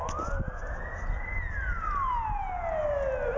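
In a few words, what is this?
siren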